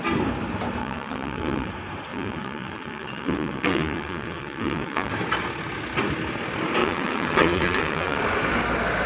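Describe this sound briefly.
Trucks and motorcycles driving off a ferry onto its steel-grated loading ramp, their engines running continuously, with horn toots among the traffic.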